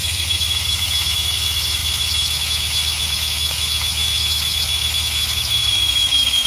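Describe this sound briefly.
Compressed air blowing through a drip-line irrigation system to winterize it, hissing loudly out of the emitter holes and pushing out leftover water.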